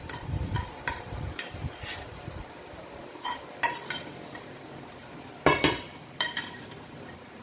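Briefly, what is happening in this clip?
Wooden spoon scraping and knocking inside a small pot as fried sausage, onion and garlic are emptied into a stainless steel bowl of rice. Scattered clinks and knocks of the pot and spoon against the bowl.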